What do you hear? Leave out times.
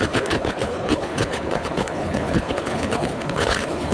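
50 W fiber laser beam ablating a 0.6 mm gold sheet.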